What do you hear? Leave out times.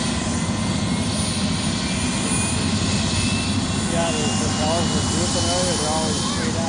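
Medical helicopter running on the ground ahead of take-off: a steady low rumble with a thin high whine that slowly rises in pitch.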